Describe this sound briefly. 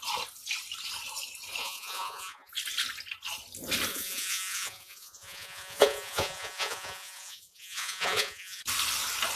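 Dishes and utensils knocking and clinking as they are washed by hand in a kitchen sink.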